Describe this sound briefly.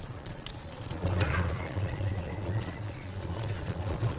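Fire crackling: scattered sharp pops and snaps over a steady low rumble.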